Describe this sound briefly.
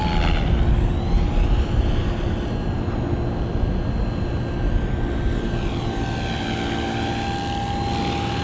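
E-Razor 450 electric RC helicopter in flight.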